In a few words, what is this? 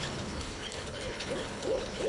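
sandpaper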